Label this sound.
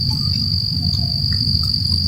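cricket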